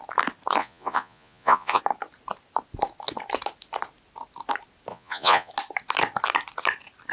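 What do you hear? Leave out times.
Labrador retriever chewing dried shark-cartilage treats close to a microphone: irregular crisp crunches and bites in clusters, with brief pauses between them.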